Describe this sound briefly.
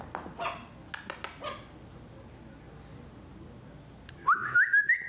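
A person calling a puppy.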